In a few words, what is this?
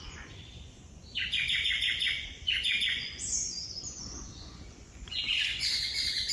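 songbird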